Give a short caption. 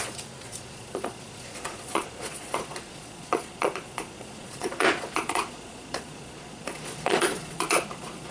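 Irregular sharp plastic clicks and snaps as a screwdriver pries at the plastic clips holding the front grille into a removed 2003 Honda Civic front bumper cover, with several louder snaps among many small clicks.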